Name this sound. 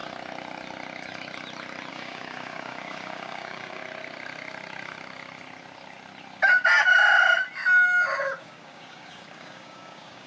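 rooster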